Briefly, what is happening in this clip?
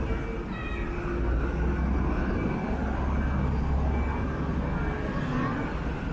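City street ambience at a busy crossing.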